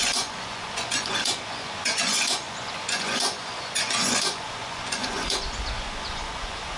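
A kitchen knife drawn through a stand-up knife sharpener, six scraping strokes about a second apart, each ending in a sharp metallic click.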